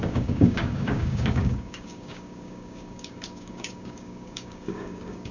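Handling noises as small magnets, felt pads and masking tape are worked by hand and placed against the inside of a fibreglass hull: a busy spell of rustling and knocks for the first two seconds, then only faint scattered light ticks.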